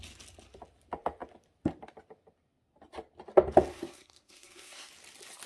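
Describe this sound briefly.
Packaging being handled: a plastic-wrapped rolled canvas and a cardboard kit box crinkle and rustle as they are moved across the table. A few knocks come as things are put down.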